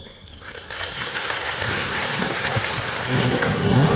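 Audience applause that starts about a second in and builds to a steady level.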